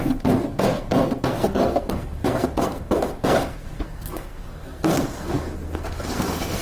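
Paper sticker being peeled off a paper sheet: a quick run of sharp crackles and tearing, with one louder crack about five seconds in.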